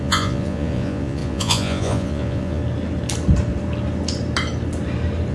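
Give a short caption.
Close-up eating sounds: chewing, with a few scattered sharp clicks of a metal spoon and fork against a plate, over a faint steady hum.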